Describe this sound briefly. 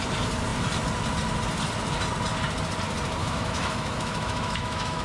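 Farm tractor engine running steadily, with a thin steady whine above the engine hum.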